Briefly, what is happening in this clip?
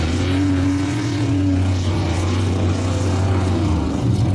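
Pickup truck engine revving up and down as it ploughs through deep mud, with the churn and spray of tyres throwing mud and water.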